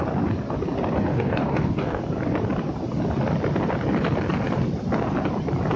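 Rough sea surf breaking and washing up the beach in a continuous rumble, with wind buffeting the microphone.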